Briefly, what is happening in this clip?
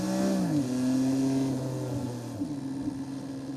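Seat Ibiza's engine running through repeated rise-and-fall cycles of revs as the car accelerates and changes gear, sped up, with a steady hiss of wind and road noise over it.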